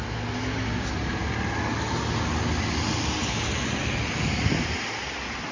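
Cars driving past on the street: a low engine and tyre rumble that builds, then falls away sharply about five seconds in.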